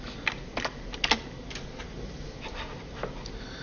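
Computer keyboard keystrokes: a handful of irregular, separate key clicks over a steady background hiss.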